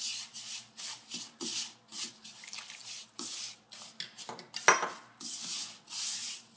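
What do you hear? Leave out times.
Fingers mixing semolina and water into dough in a bowl.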